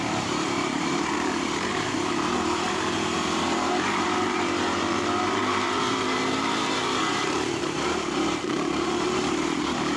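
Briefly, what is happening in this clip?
Yamaha WR250R's 250 cc single-cylinder four-stroke engine running continuously at low revs on a trail ride, the revs rising and falling as the throttle is worked.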